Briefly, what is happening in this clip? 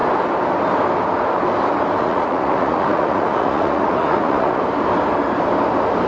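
Hong Kong MTR subway train running, heard from inside the passenger carriage.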